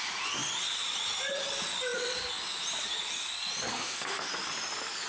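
Several radio-controlled touring cars racing: high-pitched electric motor whines that rise and fall in pitch as the cars accelerate and brake, over a steady hiss.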